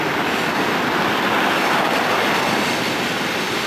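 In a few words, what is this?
traffic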